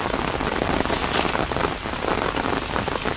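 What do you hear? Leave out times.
Steady rain falling on an umbrella overhead and on a rice paddy: an even hiss with many sharp taps of drops striking the umbrella.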